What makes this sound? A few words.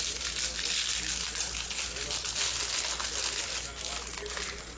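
card pack wrapper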